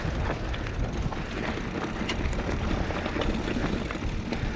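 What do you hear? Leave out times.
Scott Spark 950 full-suspension mountain bike rolling down a rocky dirt singletrack: knobby tyres crunching over dirt and stones, with the bike rattling and clicking over bumps throughout.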